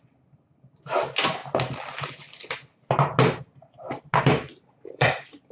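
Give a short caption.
Irregular knocks, clicks and scrapes of metal trading-card tins and cards being handled, opened and set down on a glass counter, with quiet gaps between them.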